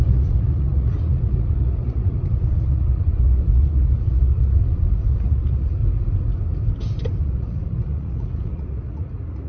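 Car cabin road noise while driving on a snowy, slushy road: a steady low rumble of tyres and engine that eases off over the last couple of seconds, with a brief click about seven seconds in.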